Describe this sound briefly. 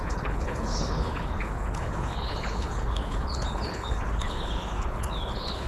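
Small birds chirping and calling on and off.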